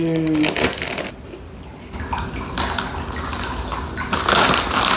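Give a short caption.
Plastic sweets bag crinkling and rustling in bursts as a hand rummages in it.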